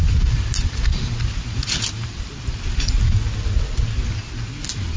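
Coins clinking as they are picked up one at a time and added to a handful of coins: a few sharp separate clinks a second or more apart, over a low rumble.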